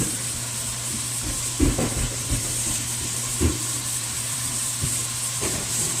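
Diced steak sizzling faintly in a frying pan, with a spatula knocking and scraping against the pan a few times as the meat is stirred.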